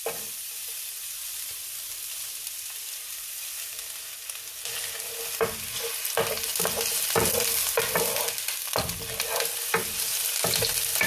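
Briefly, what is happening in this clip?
Chopped red onion tipped into a lightly oiled nonstick frying pan and sizzling gently over low heat. A wooden spoon knocks and scrapes against the pan again and again as the onion is stirred.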